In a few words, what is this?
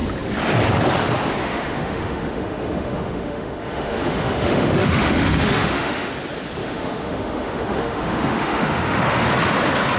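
ocean waves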